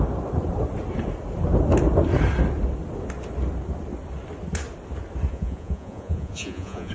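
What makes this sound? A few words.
thunder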